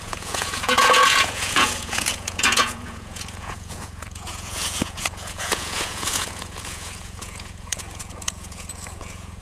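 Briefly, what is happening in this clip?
A hand-turned drill bit boring deeper into a birch trunk to enlarge a sap-tap hole: faint scraping and creaking of the wood, with scattered sharp clicks. The bit is working against sticky, sap-soaked sawdust that is slow to clear the hole.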